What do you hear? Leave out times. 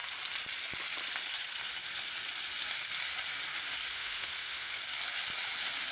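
Meat sizzling steadily on a hot grill plate, the sizzle starting as it goes down, with a few faint ticks now and then.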